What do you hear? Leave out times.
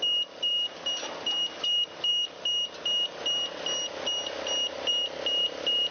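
Semi-truck backing a container trailer.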